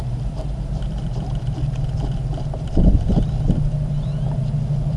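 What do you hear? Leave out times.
Steady low rumble, over which a hand screwdriver works at plastic interior trim.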